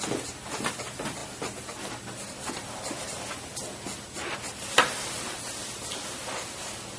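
Marker pen drawing on paper: a run of short scratchy strokes as lines are inked, with one sharper click about four and a half seconds in.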